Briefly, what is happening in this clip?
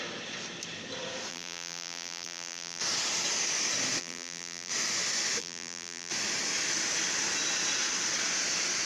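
Submerged-arc welding equipment running.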